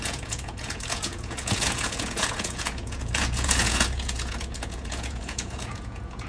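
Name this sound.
plastic bag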